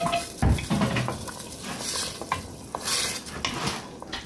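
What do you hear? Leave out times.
Vegetable soup boiling in a metal pot, a steady bubbling hiss broken by scattered clinks and knocks of a utensil against the pot.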